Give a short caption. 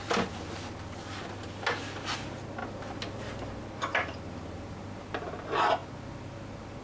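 Xbox One console's plastic casing being handled and pried at: scattered sharp plastic clicks and snaps.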